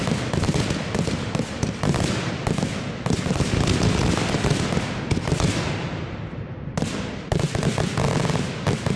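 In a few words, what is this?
fireworks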